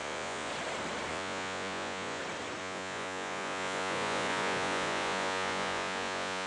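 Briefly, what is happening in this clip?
Small waves breaking and washing up a sandy beach.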